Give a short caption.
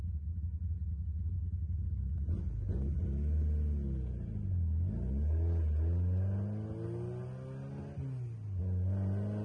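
1995 Peugeot 306 widebody rally car's engine, heard from inside the cabin.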